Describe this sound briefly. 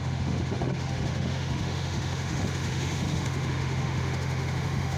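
John Deere 5045D tractor's three-cylinder diesel engine running steadily under load, pulling a rotavator through a flooded paddy field. It grows gradually louder as the tractor comes closer.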